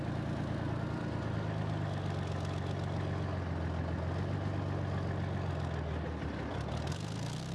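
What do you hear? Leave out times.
Infantry fighting vehicle's engine running as it drives over rough, muddy ground, heard up close from on top of the hull.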